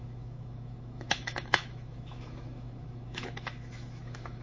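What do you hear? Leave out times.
Sharp plastic clicks and scrapes from a Samsung voice remote being handled while AAA batteries are fitted into its battery compartment. The clicks come in several short clusters.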